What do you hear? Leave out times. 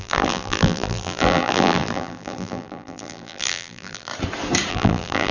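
Cardboard box being opened by hand: tabs pulled out of their slots and lid flaps folded back, making a run of sharp clicks, scrapes and rustles of cardboard.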